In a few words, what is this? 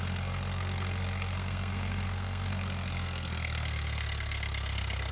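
tractor engine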